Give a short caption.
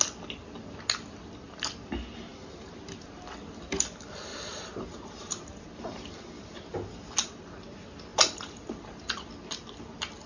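A person chewing and biting into chicken pieces in curry gravy, eaten by hand: a run of small mouth clicks and chewing with a few sharper bites.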